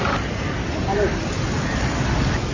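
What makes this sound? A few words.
traffic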